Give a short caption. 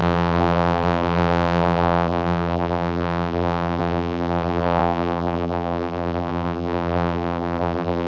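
Onboard sound of a Clubman single-seater race car at speed: its engine running steadily under load, mixed with heavy wind rush over the microphone.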